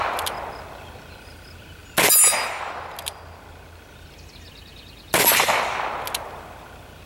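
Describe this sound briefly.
Six single shots from a Ruger New Model Single Six revolver with a 9.5-inch barrel, firing .22 Long Rifle.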